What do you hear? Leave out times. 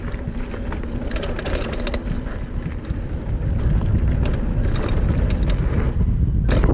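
Wind buffeting a helmet-mounted action camera as a mountain bike rolls fast down a dirt and gravel trail.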